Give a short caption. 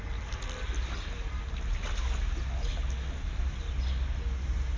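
Low, uneven rumble of wind on the microphone by open water, with faint short high chirps now and then.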